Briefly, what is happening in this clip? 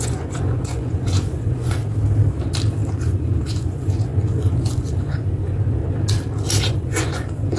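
Close-miked eating: chewing with wet mouth clicks and smacks as pork curry and rice are eaten by hand, with soft squishing of rice mixed in the fingers.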